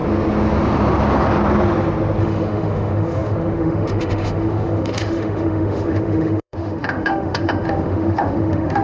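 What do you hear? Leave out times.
Wheel balancer spinning an alloy wheel: a steady machine hum.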